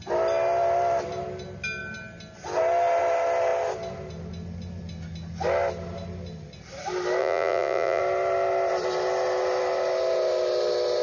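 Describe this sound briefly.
Portage Flyer steam locomotive approaching a level crossing.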